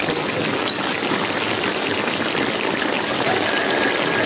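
Onion-and-tomato sauce simmering in a pan, bubbling steadily. A few short high chirps come in the first second.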